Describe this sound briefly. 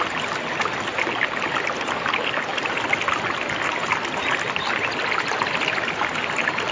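Mountain stream flowing, a steady rush and trickle of water.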